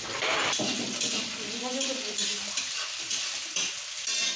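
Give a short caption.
Food frying in hot oil in a black iron kadai, sizzling steadily, with a metal spatula scraping and knocking against the pan several times.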